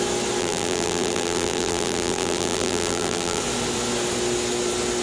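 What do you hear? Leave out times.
Swimming-pool circulation pumps running steadily, a loud even hiss of motors and water with a steady multi-tone hum.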